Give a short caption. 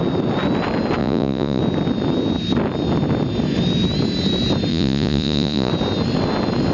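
Radio-controlled model aircraft's motor and propeller, recorded by its onboard camera.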